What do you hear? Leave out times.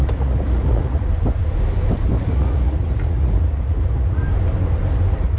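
Loud, steady wind buffeting on the microphone of a camera on a road bike moving at racing speed in a pack, mostly a deep rumble.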